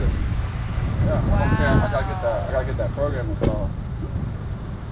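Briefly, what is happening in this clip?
A vehicle engine idling with a steady low rumble.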